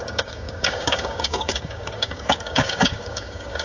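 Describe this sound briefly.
Irregular small clicks and knocks as a power strip and an electric cooking pot with a glass lid are handled, over a steady low hum.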